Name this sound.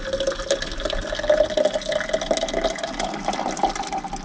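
pouring liquid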